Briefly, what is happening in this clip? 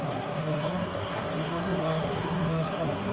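Steady mechanical hum and hiss with a faint steady whine.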